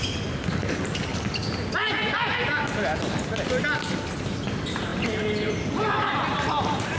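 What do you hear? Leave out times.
Outdoor football game on a hard court: players shouting to each other in several bursts, with scattered sharp thuds of the ball being kicked and bouncing on the hard surface.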